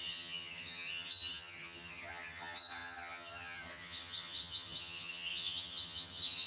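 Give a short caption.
Birds chirping and singing in several bouts of quick, high phrases, with short lulls between them.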